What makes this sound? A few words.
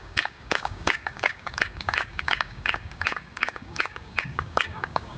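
clapping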